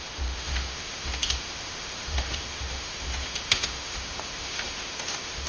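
Scattered faint clicks from a computer mouse and keyboard at a desk, over irregular dull low thumps.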